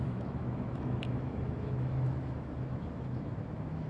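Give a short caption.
Steady low rumble of road traffic or an idling vehicle engine.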